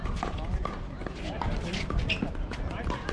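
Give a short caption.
Pickleball play: paddles striking a plastic pickleball, giving repeated sharp pocks through the rally, over voices in the background.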